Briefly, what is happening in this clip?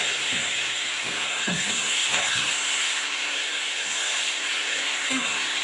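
Electric hand planer running steadily on the wooden cabinet frame: an even, hissing motor whine with small knocks as it is worked along the timber.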